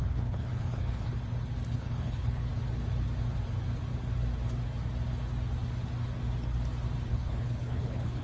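Steady low machine hum running without a break, with a few faint clicks over it.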